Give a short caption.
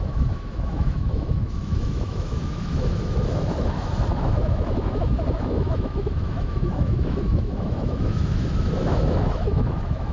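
Airflow buffeting the microphone of a camera mounted on a hang glider in flight: a loud, uneven rushing rumble, with a thin steady whistle underneath that drifts slightly in pitch.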